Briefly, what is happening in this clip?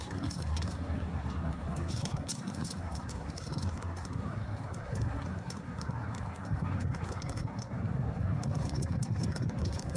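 Light metallic jingling and clinking from a walking dog's leash hardware, coming and going, over a low background rumble.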